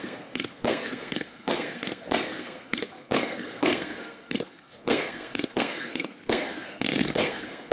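Aerial fireworks going off in a rapid series, about two bangs a second, each bang trailing off before the next, as from a firework battery firing shot after shot.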